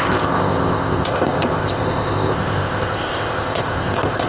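A few short, light clicks and taps over a steady low background hum.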